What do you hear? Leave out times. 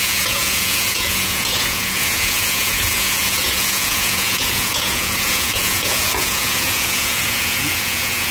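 Capcay of vegetables and shrimp sizzling as it is stir-fried in a pan.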